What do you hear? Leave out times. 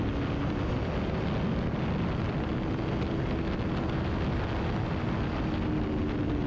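Aprilia motorcycle engine running at road speed under loud wind rush on the microphone.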